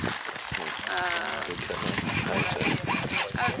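People talking, with a few short handling knocks and clicks between the words.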